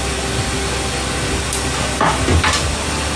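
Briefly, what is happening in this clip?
Curry masala sizzling in a large pot as fish fillets are cooked in it.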